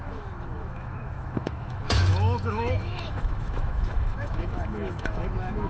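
One sharp crack about one and a half seconds in, over background voices.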